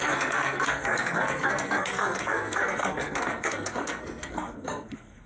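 Small audience applauding with hand claps that thin out and die away about four and a half seconds in.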